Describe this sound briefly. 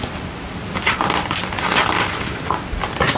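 Pages of a large picture book being turned by hand: faint paper rustling and crinkling with scattered soft clicks.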